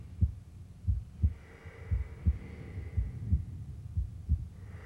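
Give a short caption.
Intro soundtrack.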